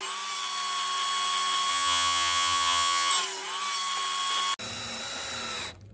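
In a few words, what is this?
table saw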